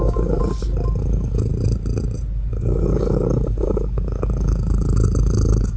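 A domestic cat purring steadily right against the microphone, its fur brushing and scraping over it.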